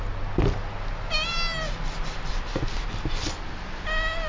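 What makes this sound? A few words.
cat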